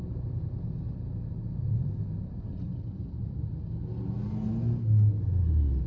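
Low, steady engine rumble of slow-moving traffic heard from inside a car. About four seconds in, a nearby engine revs up with a rising tone.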